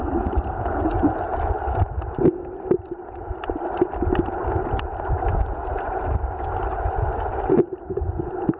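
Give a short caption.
Underwater sound picked up by a camera in a waterproof housing.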